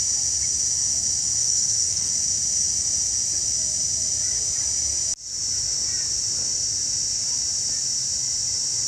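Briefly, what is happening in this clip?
Steady, high-pitched drone of insects, with a few faint bird calls now and then. The sound dips briefly at a few edits.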